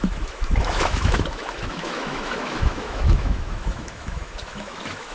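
Wind buffeting the microphone over the wash of sea water, with uneven low rumbles.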